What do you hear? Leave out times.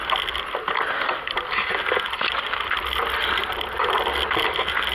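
Bicycle riding on asphalt, heard from a camera mounted on the bike.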